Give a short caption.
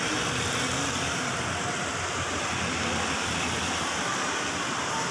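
Steady hum of road traffic and vehicle engines.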